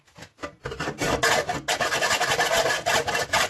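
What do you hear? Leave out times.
Hand-held saw blade cutting through the thin sheet steel of a clothes dryer door.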